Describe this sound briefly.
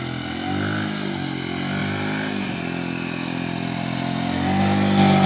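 Kawasaki KFX50 youth ATV's 49cc four-stroke engine running while being ridden, its pitch repeatedly dropping and climbing again as the throttle is eased off and opened.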